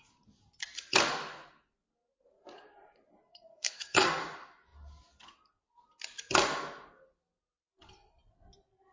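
Cloth being handled and gathered into pleats on a table. There are three loud, sharp swishes about two and a half seconds apart, with faint rustling and small knocks between them.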